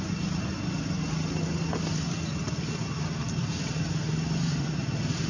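A steady low engine-like hum, with faint high steady tones above it.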